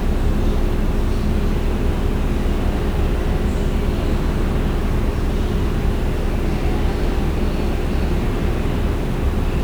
Sound effects > Other
Hotel corridor atmosphere
Recorded in a hotel corridor on the Greek island of Syros. Faint, distant, echoey voices can be heard, as well as some distant, nondescript sounds. The Zoom H2essential recorder was used to record this sound.